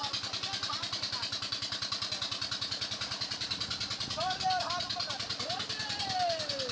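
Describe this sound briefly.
A tube-well pump's engine running with a rapid, even beat, over the constant rush of water gushing from the outlet pipe.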